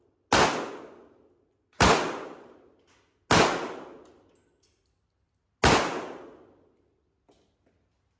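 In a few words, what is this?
pistol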